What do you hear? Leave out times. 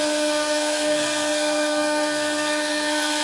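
A CNC router's 3 kW air-cooled spindle running steadily while carving hardwood: a high-pitched whine over a steady hiss.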